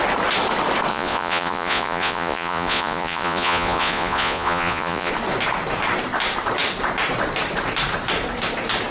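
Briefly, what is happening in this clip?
A small audience applauding.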